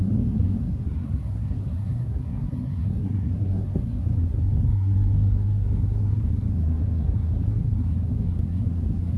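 Steady low drone of a vehicle's engine and road rumble, heard from inside the moving vehicle, a little louder about halfway through.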